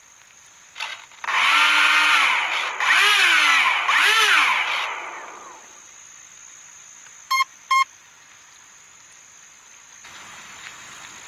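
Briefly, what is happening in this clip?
The FPV boat's twin brushless motors (Racerstar 2205 2300kv) with propellers whining.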